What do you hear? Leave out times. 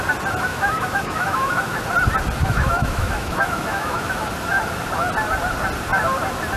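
A flock of geese honking across the lake, many short overlapping calls with no break.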